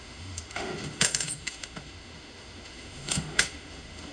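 Hornady progressive reloading press with a 3D-printed bullet feeder being cycled on .223: sharp metallic clicks and clinks of the mechanism and brass. The loudest cluster comes about a second in, with another pair of clinks a little past three seconds.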